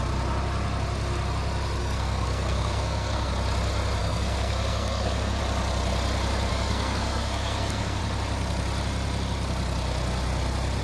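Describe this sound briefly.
John Deere 5310 tractor's three-cylinder diesel engine running steadily under load, pulling a two-bottom reversible mouldboard plough through wet soil.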